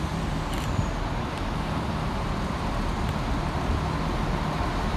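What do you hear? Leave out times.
Chiltern Railways Class 168 diesel multiple unit drawing into the platform, its diesel engines and wheels running in a steady rumble that grows slightly louder as it approaches.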